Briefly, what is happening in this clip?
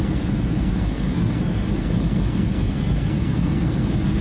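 Steady rumble of a car driving on a wet, rain-soaked road, heard from inside the cabin, with tyre and engine noise mixed together.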